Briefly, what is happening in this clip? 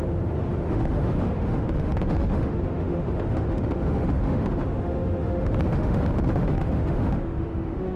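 Bajaj Pulsar 200NS single-cylinder engine running at a steady cruising pace, its pitch holding nearly constant.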